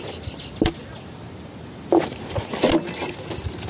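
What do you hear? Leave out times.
Metal rod striking and digging into volcanic rock, sharp clinks.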